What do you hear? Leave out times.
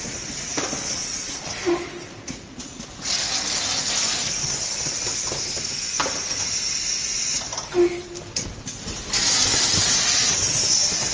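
Automatic case erector and carton sealer running.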